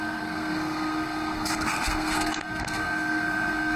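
Steady hum with several held tones from the running homemade induction heater rig, with its power supply and cooling fans. About two seconds in, handling rustles and then two sharp clicks, the loudest sounds.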